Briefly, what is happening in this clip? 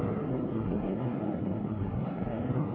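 Airbus A320-214's twin CFM56-5B turbofan engines at takeoff power as the jet rolls down the runway, lifts off and climbs away: a loud, steady jet noise.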